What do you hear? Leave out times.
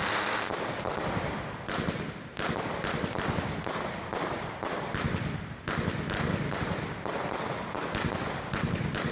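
A fireworks barrage firing shot after shot.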